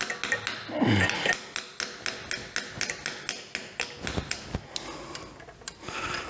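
Rapid light hammer taps, about four a second, driving a block heater into the water jacket of a Kubota D722 diesel engine block, where it keeps catching on a casting. The tapping stops about four and a half seconds in, and faint scraping follows.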